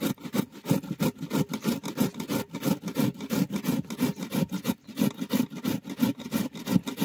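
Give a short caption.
Ash gourd being grated on a flat metal hand grater over an aluminium pot.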